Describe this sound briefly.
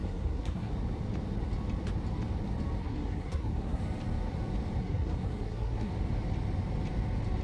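Steady low rumble of a semi truck cruising at highway speed, heard from inside the cab.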